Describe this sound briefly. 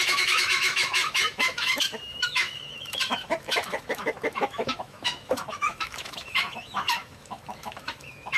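Male Indian peafowl shaking his fanned train.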